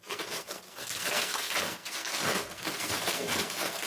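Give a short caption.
Plastic wrapping film crinkling and tearing as it is pulled off a stainless steel work table.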